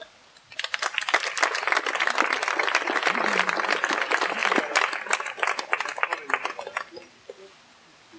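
A crowd of guests applauding: many hands clapping for about six seconds, starting about half a second in and dying away near the end.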